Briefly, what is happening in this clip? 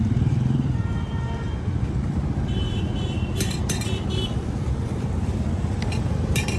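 Metal spoon clinking and scraping in a steel tin as jhal muri (puffed rice with spices) is stirred, with scattered short clinks and a few brief ringing notes. A steady rumble of road traffic lies underneath.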